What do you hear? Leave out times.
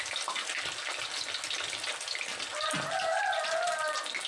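Hot oil sizzling in a steel wok as food fries, with scattered clicks and scrapes of a metal spatula against the pan.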